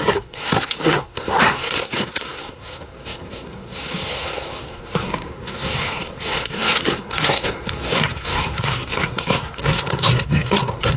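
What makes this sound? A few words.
slime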